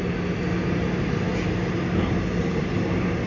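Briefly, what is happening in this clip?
Seoul Metro Line 6 electric train with Mitsubishi IGBT-VVVF traction, heard from inside the car while running between stations: a steady rumble of wheels on rail with a steady low hum, growing slightly louder.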